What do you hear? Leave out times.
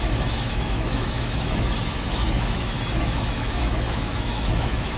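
Diesel engine of farm machinery running steadily at constant working speed, with a dense, even mechanical din.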